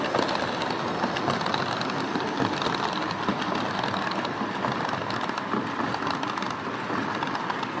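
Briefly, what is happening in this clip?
Märklin H0 model freight train running on metal M-track.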